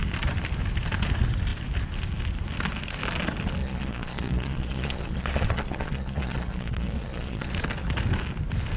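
Mountain bike descending a rough trail at speed: a heavy wind rumble on the microphone under continuous clattering and rattling from the bike and tyres over bumpy ground, with frequent sharp clacks.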